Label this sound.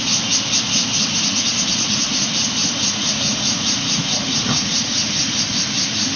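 insects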